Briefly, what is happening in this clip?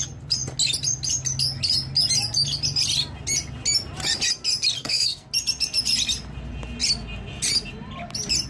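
Rosy-faced (peach-faced) lovebirds chattering together: rapid, shrill chirps and squawks tumbling over one another, over a low steady hum.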